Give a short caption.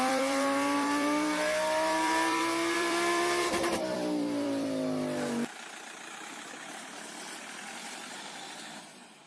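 Car engine revving up again and again, its pitch climbing in long sweeps.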